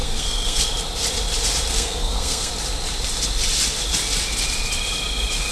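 Steady low rumble with scattered soft crackles. A thin high tone appears briefly twice, and a second one holds from a little past halfway.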